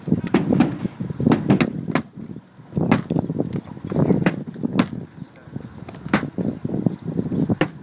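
Hammer nailing metal valley flashing and roofing felt onto a roof deck: about ten sharp, irregular blows, roughly a second apart, with softer scuffing in between.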